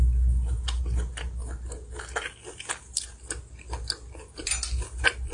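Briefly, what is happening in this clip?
A person chewing food close to the microphone.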